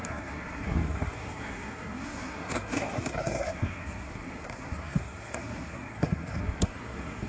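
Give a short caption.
A heavy stone slab turned by hand as it pivots on a stone ball beneath it, giving a few dull low thumps early on and short knocks and clicks later, over a steady rushing background noise.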